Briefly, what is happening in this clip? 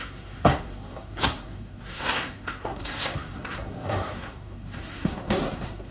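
Scattered knocks and short clatters of kitchen things being moved and set down.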